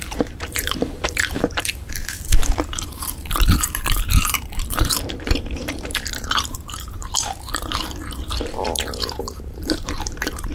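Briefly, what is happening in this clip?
Close-miked chewing and biting of grilled dried filefish fillet (jwipo), a dense run of short sharp crackles and clicks.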